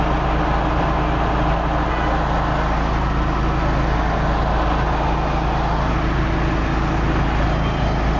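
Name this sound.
generator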